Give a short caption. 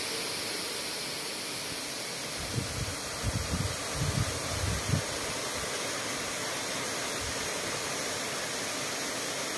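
Waterfall: water falling over granite rocks into a pool, a loud steady rushing hiss.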